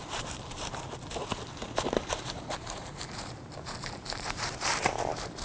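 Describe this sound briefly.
Nylon pouch fabric and shock cord being handled.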